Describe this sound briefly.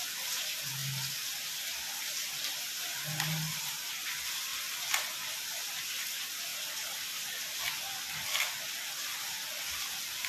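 A steady hiss, with a few faint clicks scattered through it.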